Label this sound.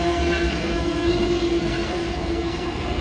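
freight train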